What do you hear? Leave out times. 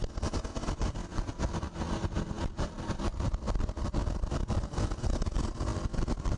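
KTM Duke 390 motorcycle riding at road speed.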